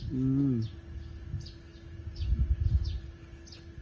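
A bird calling steadily in the background, a quick falling high chirp about twice a second. A man gives a short low hum of a sound near the start, and there are a few soft low thumps.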